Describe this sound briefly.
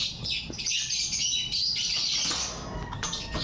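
Violet Fischer's lovebird chattering: rapid high-pitched chirps and squeaks in long bouts, broken by brief pauses.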